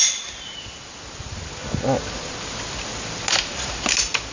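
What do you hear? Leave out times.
Crosman F4 Nitro Piston .177 break-barrel air rifle firing, with the pellet striking a small metal target a moment later and ringing briefly.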